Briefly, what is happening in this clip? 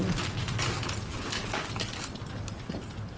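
Pole saw sawing back and forth through the fibrous seed stalk of a Trachycarpus wagnerianus palm.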